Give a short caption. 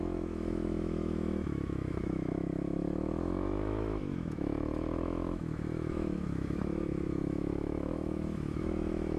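Kawasaki KLX250's single-cylinder four-stroke engine, fitted with an FMF Q4 muffler, pulling in low gears off-road, its pitch rising and falling over and over as the throttle is opened and closed. Occasional knocks and clatter from the bike going over rocks and ruts.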